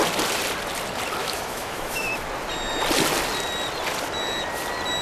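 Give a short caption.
Shallow river water running and splashing as bears wade and fish for salmon.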